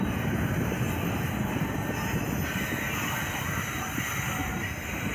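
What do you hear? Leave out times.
Train passing at close range: a WAG-5 electric locomotive hauling a rake of MEMU coaches.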